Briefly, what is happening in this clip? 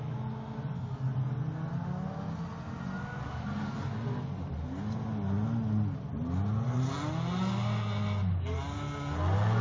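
Several modified stock cars of up to 1800 cc racing on a dirt track, their engines revving up and falling back over and over as they accelerate and lift through the corners, several engines overlapping at once.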